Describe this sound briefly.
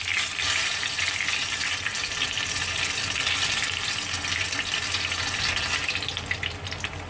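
Battered green chilies deep-frying in hot oil.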